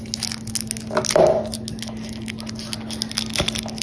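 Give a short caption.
Plastic shrink-wrap on a deck of game cards being picked at and torn open with fingernails: irregular crackling and crinkling.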